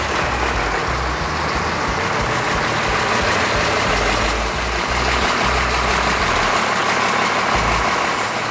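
12-valve Cummins straight-six diesel in a C10 pickup running steadily as the truck pulls away at low speed.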